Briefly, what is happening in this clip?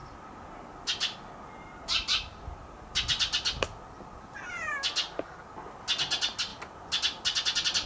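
A bird calling over and over.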